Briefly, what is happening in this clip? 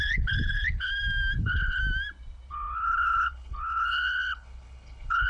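Finger whistling imitating bird calls.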